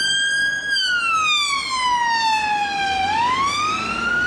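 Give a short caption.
Road traffic noise.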